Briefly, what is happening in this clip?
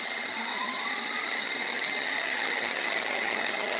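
London Underground train accelerating: its motor whine rises in pitch over the steady running noise, growing slightly louder.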